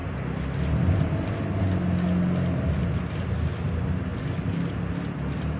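Modified sports car's engine running at low speed with a deep, steady rumble as the car drives slowly away.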